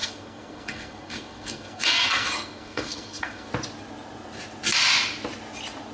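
Chef's knife chopping down through a peeled raw beetroot onto a stone chopping board: two sharp knocks about three seconds apart, each followed by a short scraping hiss, with a few light taps between.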